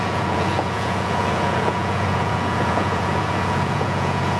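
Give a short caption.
KiHa 40 diesel railcar under way, its engine running with a steady low drone over the hum and rumble of the wheels on the rails.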